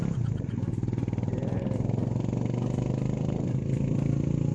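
A small motorcycle-type engine running steadily under way, heard from the passenger seat of the open-sided vehicle.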